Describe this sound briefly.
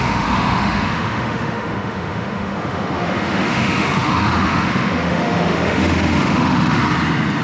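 Road traffic: cars passing by.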